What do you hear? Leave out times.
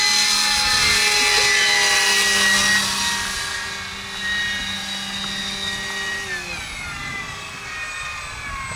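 Radio-controlled model airplane's engine and propeller running in flight, buzzing steadily with its pitch shifting up and down.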